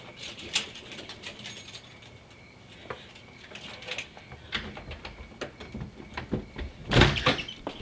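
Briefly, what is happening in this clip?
Scattered light clicks and knocks of small handling sounds.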